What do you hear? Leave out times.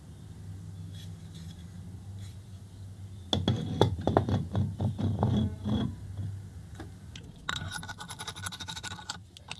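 An aluminium-hub drive wheel clunking and scraping as it is slid onto an electric motor's shaft.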